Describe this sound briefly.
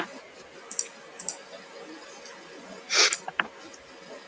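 A few scattered small clicks and taps over faint room hiss.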